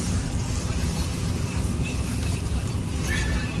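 Steady low rumble of a 2012 Ram 1500's 5.7-litre Hemi V8 and its tyres, heard from inside the cab while the truck drives slowly.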